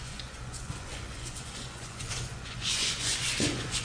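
Gloved hands handling parts at a milling machine's power feed: a faint steady hum, then a short rubbing noise about three seconds in.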